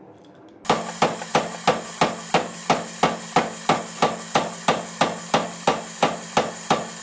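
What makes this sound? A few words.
power hammer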